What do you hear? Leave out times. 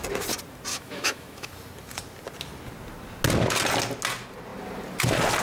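Plastic VHS cassette clicking and clattering as it is handled.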